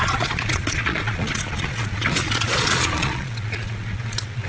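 Clear plastic parts bag crinkling and rustling as it is pulled out of a cardboard box and handled, with irregular small crackles.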